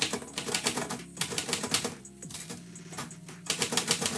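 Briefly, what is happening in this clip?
Manual typewriter being typed on: quick runs of key strikes clacking against the platen.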